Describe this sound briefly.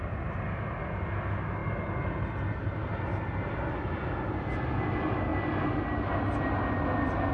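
Passing aircraft.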